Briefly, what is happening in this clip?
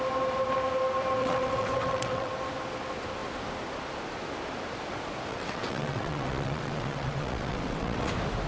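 Dark ambient film-score drone.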